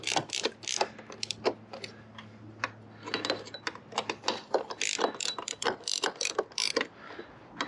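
Ratchet socket wrench clicking in quick runs as the Torx bolts of a roof rack crossbar foot are run down and snugged. One short run comes first, then a pause, then a longer run near the middle.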